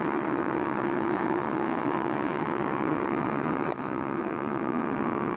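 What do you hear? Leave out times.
Boeing 787-9 Dreamliner's jet engines running at taxi power: a steady jet rumble and hiss.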